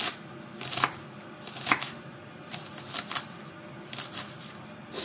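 Chef's knife mincing red onion on a wooden cutting board: irregular sharp knocks of the blade striking the board, about one or two a second.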